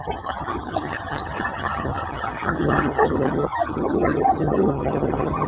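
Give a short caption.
A dog trailer towed by an electric bike rolling along a paved road, with wind on the microphone.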